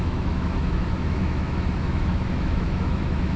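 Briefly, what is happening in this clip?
Interior of a Deutsche Bahn train at the front of the carriage: a steady low rumble with an even wash of noise over it and a faint steady whine.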